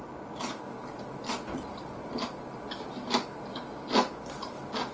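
Eating sounds: chewing with irregular sharp clicks and crackles, and chopsticks picking food from an aluminium foil bento tray.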